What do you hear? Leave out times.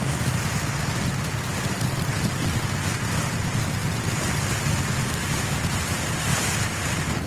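Black Cat 'SHHH!!!' low-noise fireworks cake fizzing and crackling steadily as it throws sparks, with no loud bangs, over a steady rumble of wind on the microphone.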